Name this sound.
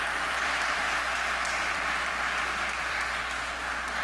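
applause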